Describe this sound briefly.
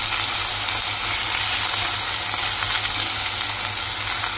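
Prawns sizzling as they fry in oil in a pan, with occasional sharp taps and scrapes of a spatula as they are stirred with chilli powder and spices.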